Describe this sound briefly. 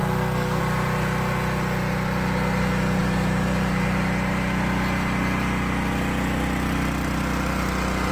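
Honda gas engine on a soft wash skid running steadily, turning its directly coupled diaphragm pump.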